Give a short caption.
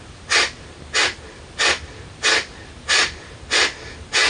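A woman doing Kapalabhati (breath of fire).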